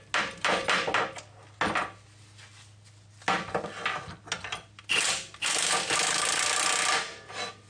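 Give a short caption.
Milwaukee cordless impact wrench hammering in repeated bursts.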